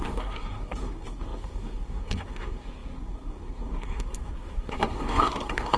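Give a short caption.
Scattered small clicks and rattles of plastic wiring connectors and an antenna adapter plug being handled and plugged in, with cables rubbing.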